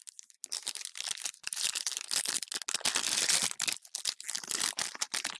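Foil wrapper of a Pokémon trading-card booster pack crinkling and tearing in the hands as it is opened: a dense run of crackles that starts thinly, thickens about half a second in and is loudest in the middle.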